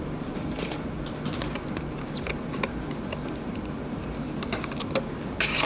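Light clicks and crinkles of thin clear plastic packaging being handled as a nano USB receiver is pulled from its blister tray, with a short louder crinkle near the end, over a steady low hum.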